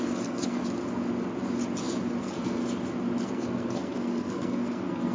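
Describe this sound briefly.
Kittens' claws scratching and scrabbling on a cardboard box floor as they play, in irregular short scratches, over a steady low hum.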